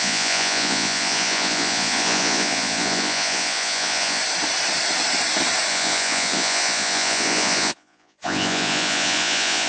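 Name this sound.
hand mixer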